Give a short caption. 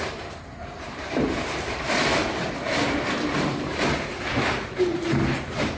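Gift wrapping being handled as a present is unpacked: irregular crinkling and rustling of wrapping on clothing.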